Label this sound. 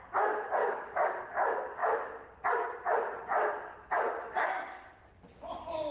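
dog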